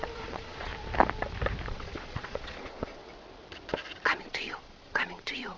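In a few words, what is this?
wolf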